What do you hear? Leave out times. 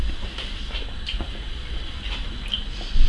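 A man chewing a mouthful of pan-seared hare loin, with a few light clicks of a knife and fork against a china plate.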